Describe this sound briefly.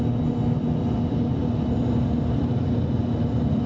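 Churros extruding machine running with its dough feed on: a steady motor hum as the screw augers push the dough toward the forming head.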